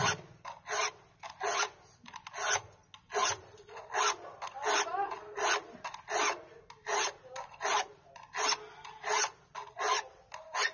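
A file rasping across the teeth of a hand saw in short, regular strokes, a little over one a second, sharpening the teeth. The strokes stop about ten and a half seconds in.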